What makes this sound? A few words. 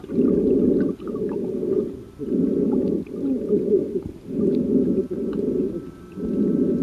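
underwater noise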